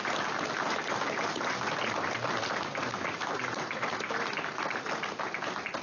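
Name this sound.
audience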